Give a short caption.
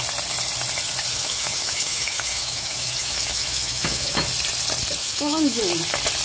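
Small shrimp sizzling in hot olive oil and butter in a stainless steel pan.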